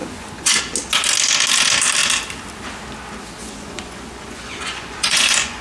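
Oware counters clicking into the hollowed pits of a wooden oware board as a player sows them. There is a quick run of clicks about a second in, lasting about a second and a half, then another short clatter of counters near the end.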